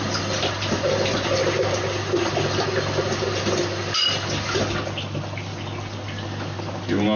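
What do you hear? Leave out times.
Kitchen utensils clattering: a spoon and pan knocking and clinking.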